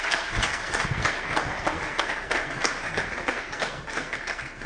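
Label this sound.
applause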